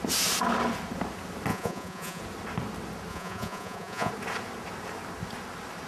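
Sounds of an outdoor football game: about half a second in, a loud burst of hiss that runs into a short pitched sound, then a few faint knocks from the ball being kicked and players running.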